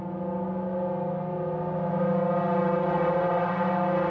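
A film-score drone: a sustained chord of several steady held tones, swelling louder about two seconds in.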